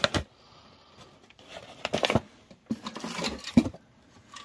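Handling noise: short bouts of rustling with light clicks and knocks as old objects and their packaging are picked up and moved, with quiet gaps between, at the start, about two seconds in, and again just after three seconds.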